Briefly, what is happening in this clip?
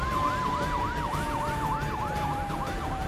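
Fire engine siren.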